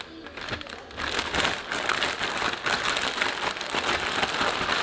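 Plastic zipper bag crinkling as razor clams are shaken inside it with breading. It starts about a second in as a dense, even rustling patter.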